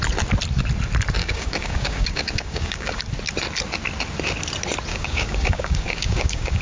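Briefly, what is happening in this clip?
Wet chewing and lip-smacking of soft stewed pork, with many quick, irregular clicks and squelches over a steady low rumble.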